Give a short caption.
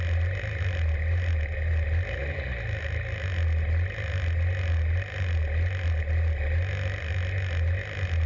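Norton 750 Commando's parallel-twin engine idling with the bike standing still, loud and close, its level wavering unevenly.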